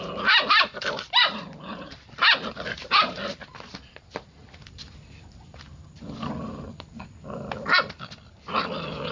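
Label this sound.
dog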